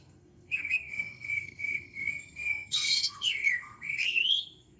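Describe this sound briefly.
Oriental magpie-robin (kacer) singing loudly in quick, varied phrases of sliding whistles, chirps and harsh notes, broken by short pauses.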